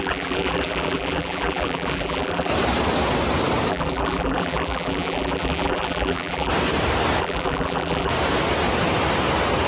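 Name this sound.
waterfall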